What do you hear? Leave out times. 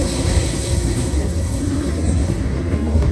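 Mixed freight cars of a manifest train rolling past at close range: a steady rumble and clatter of steel wheels on rail.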